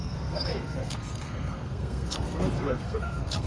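A cleaver-style knife chopping fish on a cutting block, a sharp strike about once a second, over a steady low rumble and scattered voices.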